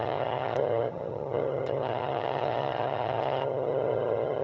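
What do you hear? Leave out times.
Film car-chase soundtrack heard through a TV speaker: V8 muscle-car engines (a Dodge Charger and a Mustang fastback) revving hard.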